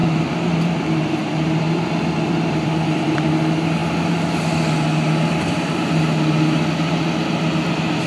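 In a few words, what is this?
engine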